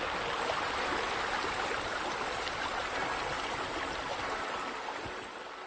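Running water, a steady rush like a stream or waterfall, fading over the last second or two.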